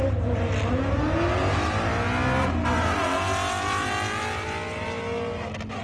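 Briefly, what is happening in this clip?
Two drag cars launching off the line and accelerating hard down the strip.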